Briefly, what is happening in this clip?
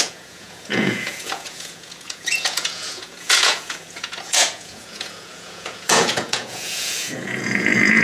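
Irregular clicks, taps and knocks of hands handling the plastic and metal casing and parts of a partly dismantled VCR.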